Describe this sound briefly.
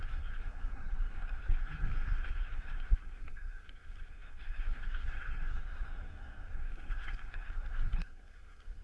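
Wind buffeting a helmet-mounted camera's microphone as a mountain bike rolls fast down a dirt forest trail, with tyre noise and rattling over the bumps that swells and fades.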